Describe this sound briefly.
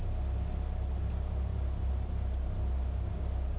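Caterham Seven race car's four-cylinder engine idling steadily while the car stands still, a low, even rumble heard from inside the open cockpit.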